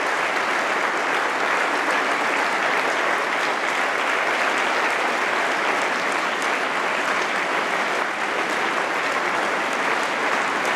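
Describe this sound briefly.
Audience applause, dense and steady, holding at one level throughout.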